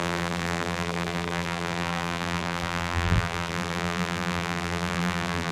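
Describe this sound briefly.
2003 Cummins ISB 5.9-litre inline-six turbodiesel idling steadily.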